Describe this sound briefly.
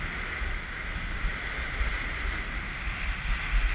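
Wind rushing over an action camera's microphone, with the steady hissing scrape of a snowboard edge carving across packed snow.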